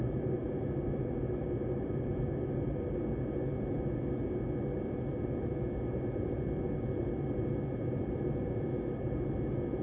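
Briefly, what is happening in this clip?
Jet airliner cabin noise in flight: a steady, loud engine and airflow drone heard from inside the cabin.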